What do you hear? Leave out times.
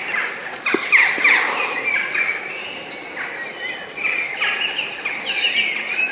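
Several songbirds singing and chirping throughout, over a faint steady outdoor background, with a few short rushes of noise.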